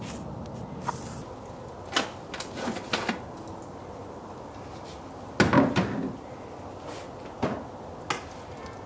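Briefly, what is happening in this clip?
Plastic clicks, knocks and clunks of a DeWalt ToughSystem 2.0 rolling tool box being handled and loaded into a pickup truck bed. Single clicks come now and then.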